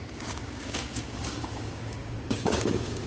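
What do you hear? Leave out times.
Footsteps crunching through dry, tangled brush and dead branches, with twigs snapping and crackling irregularly.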